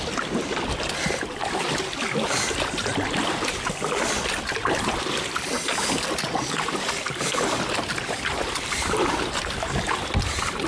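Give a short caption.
Kayak paddle strokes dipping and pulling through the river water again and again, with wind buffeting the microphone.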